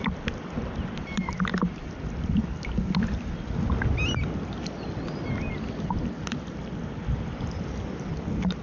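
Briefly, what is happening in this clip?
Sea water sloshing and splashing close to the microphone, with scattered sharp ticks.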